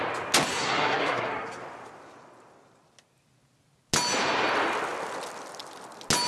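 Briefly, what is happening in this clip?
A few light clicks of the rifle being handled.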